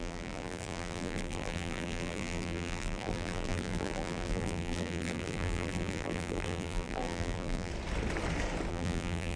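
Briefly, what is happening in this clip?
A 2017 Trek Remedy 7 mountain bike ridden along a dirt trail.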